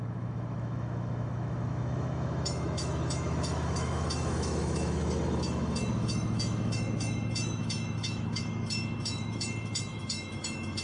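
EMD SD40-2 diesel locomotive with its 16-cylinder two-stroke engine passing close by, its engine note dropping about halfway through. A bell rings about three times a second from about two and a half seconds in until near the end.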